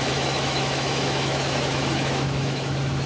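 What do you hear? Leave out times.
Light helicopter in cruise heard from inside the cabin: a loud, steady drone of engine and rotors with a strong low hum under a rushing noise.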